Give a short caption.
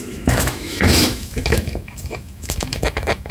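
Rustling, scuffing and light knocks of trail running shoes being handled and pulled onto the feet.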